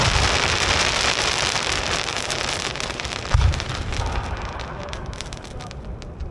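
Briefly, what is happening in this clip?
Fireworks going off.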